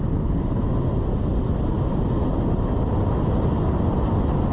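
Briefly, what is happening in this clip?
Steady rush of wind and road noise from a car driving at speed through an autocross course, with low wind rumble on an outside-mounted camera's microphone and no clear engine note above it.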